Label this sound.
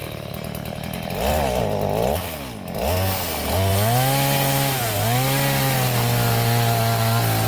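chainsaw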